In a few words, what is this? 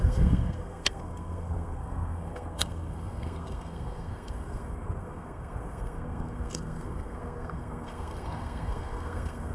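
ambient rumble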